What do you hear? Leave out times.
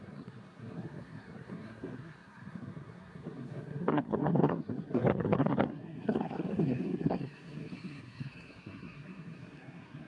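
Distant engine of a radio-controlled model airplane, a thin whine that drifts up and down in pitch as the plane passes overhead.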